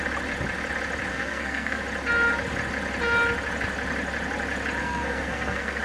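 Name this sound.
goat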